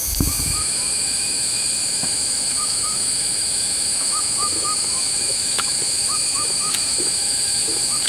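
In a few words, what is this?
insects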